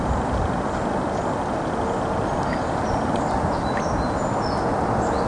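Steady outdoor ambient noise, an even low rumble and hiss, with a few faint high chirps in the middle.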